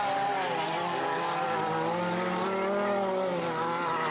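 Several dirt-track stock car engines running hard together, their pitch rising and falling as the drivers work the throttle.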